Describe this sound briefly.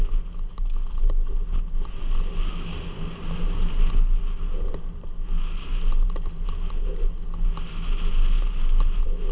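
Wind buffeting the helmet camera's microphone on a fast downhill mountain bike descent, over a steady low rumble of knobby tyres on a dirt trail. Frequent short rattles and knocks from the bike as it runs over roots and bumps.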